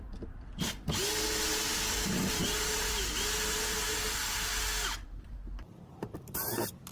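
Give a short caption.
Cordless drill-driver unscrewing a plywood panel.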